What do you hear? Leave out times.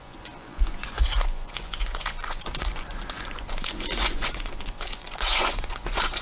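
Foil wrapper of a Panini Prizm baseball card pack crinkling and tearing as it is ripped open by hand.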